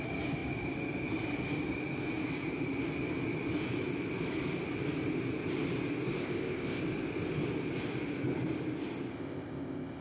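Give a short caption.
Moscow metro 'Moskva-2020' (81-775/776/777) train running at a station, with a rumble of wheels and equipment.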